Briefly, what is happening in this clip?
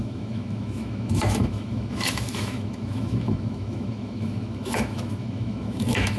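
Vegetable peeler scraping down carrots in many quick strokes over a steady low hum.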